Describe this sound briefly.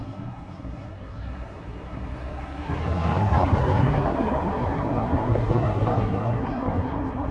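A car driving past close by on a cobblestone road.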